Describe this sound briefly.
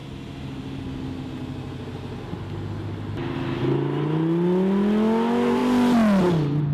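Audi R8 5.2 V10 with a straight-pipe exhaust, running and revving through the gears as the car drives.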